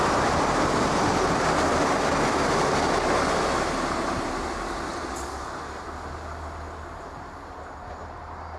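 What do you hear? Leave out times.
Irish Rail 29000 class diesel multiple unit passing close by.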